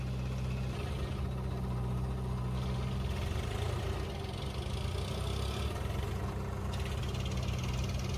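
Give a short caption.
Diesel engines of a JCB 3DX backhoe loader and a Swaraj 735 FE tractor running steadily.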